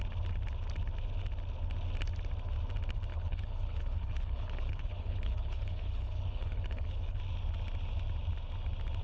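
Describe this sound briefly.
Motorcycle riding at steady cruising speed, heard from a camera mounted on the bike: a constant low wind rumble on the microphone with the engine running underneath.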